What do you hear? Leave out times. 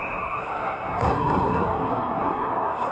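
Skates scraping and carving on rink ice.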